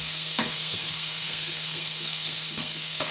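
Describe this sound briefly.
Thinly sliced onions sizzling in melted butter in a frying pan, a steady hiss, with several short scrapes and knocks as a plastic slotted spatula stirs them against the pan.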